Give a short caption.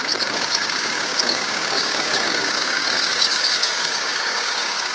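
Go-kart engines running hard through a lap, heard from a helmet camera with a steady rush of noise over them; the engine note rises and falls faintly with the throttle, and short tyre squeals come through the corners.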